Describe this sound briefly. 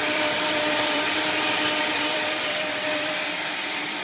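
High-powered countertop blender running, blending a thick smoothie of greens, fruit and seeds.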